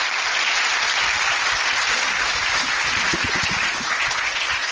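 Large seated audience applauding: dense, steady clapping from many hands that starts to thin out near the end.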